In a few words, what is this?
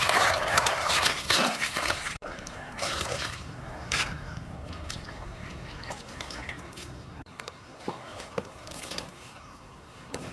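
pouring water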